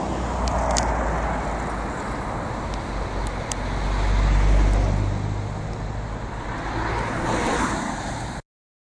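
Car cabin sound from a dashcam while driving on a wet road: steady engine and tyre noise with a low rumble that swells about halfway through, then the sound cuts off abruptly near the end.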